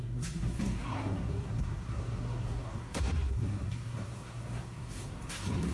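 Carriage-end doors of an ED4M electric train being pushed open and knocking shut, with the loudest knock about three seconds in and another near the end, over the train's steady low rumble.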